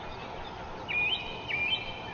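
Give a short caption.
Birds chirping, short repeated calls over a steady background noise.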